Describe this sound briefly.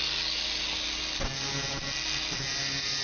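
Cordless angle grinder cutting through a steel reinforcing bar set in reinforced concrete, running continuously under load.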